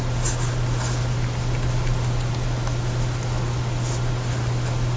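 A steady low electrical hum, with a few faint, soft rustles of a small packet of playing cards being spread and adjusted in the hands, near the start and again about four seconds in.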